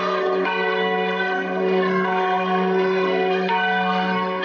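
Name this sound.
church bell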